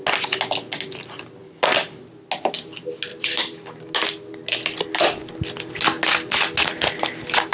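Tarot cards being handled over a table: a stack shuffled and cards flicked out and dropped onto the spread, making a run of quick, light card snaps and slaps that grows denser in the second half.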